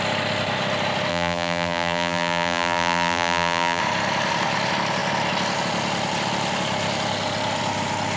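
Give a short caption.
Hero Majestic moped's small two-stroke engine idling steadily, running after being repaired and started.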